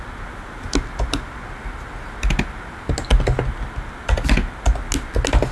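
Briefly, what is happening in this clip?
Typing on a computer keyboard: irregular keystroke clicks in short bursts with pauses between them.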